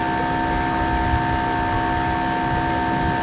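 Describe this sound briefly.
Steady electrical hum and hiss, the kind a webcam's microphone picks up: several unchanging tones over a constant noise floor.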